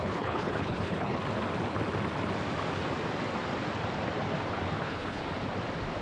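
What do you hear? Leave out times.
Swollen, rain-fed stream rushing over rocks in rapids: a steady, loud wash of running water.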